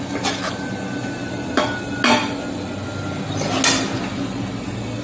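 A metal spoon clinking and scraping against a steel bowl and an aluminium pot while masala is spooned onto rice. There are four sharp knocks, the loudest about two seconds in, followed by a brief metallic ring.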